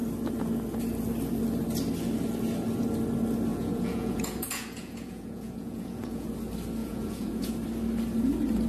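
Metal chopsticks and tableware clinking against dishes at a meal, a few sharp clinks over a steady low hum.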